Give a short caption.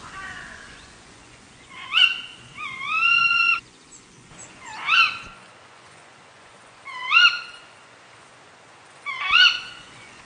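Crows cawing repeatedly, in groups of two or three calls.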